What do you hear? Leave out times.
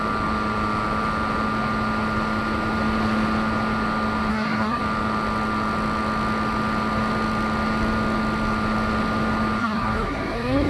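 Electric brushless motor and propeller of a Zeta Phantom FX-61 flying wing, heard from a hard-mounted onboard camera. It runs steadily at part throttle, a constant whine over rushing wind.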